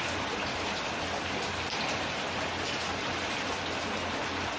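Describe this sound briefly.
Steady rain falling, an even hiss of drops with a few sharper single drop hits standing out now and then.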